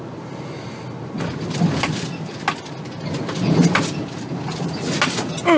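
Inside a vehicle's cab rolling over speed bumps, with a low steady engine hum. The body clunks and rattles several times, and a short falling groan comes near the end.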